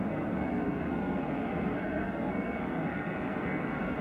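McDonnell Douglas MD-82's two rear-mounted Pratt & Whitney JT8D turbofans running at low taxi power as the airliner rolls slowly on the taxiway. It is a steady rumble with a faint whine above it.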